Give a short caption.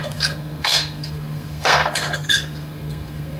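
Small metal parts and a metal roller mount plate clinking and tapping against each other as the top rollers and their bolts are taken off: a scatter of about seven short, light clinks.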